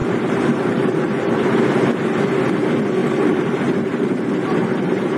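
Steady running drone of a car ferry under way, heard from its open deck: engine hum mixed with wind on the microphone and the rush of the sea.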